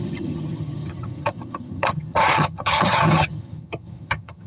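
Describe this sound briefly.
A metal wall-mount bracket being unscrewed and handled on the plastic back of an LCD TV.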